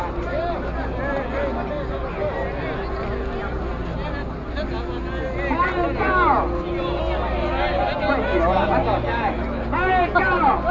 East Gate of Taipei City - Anger
Protesters, Shouting slogans, Binaural recordings, Sony Pcm d50+ Soundman OKM II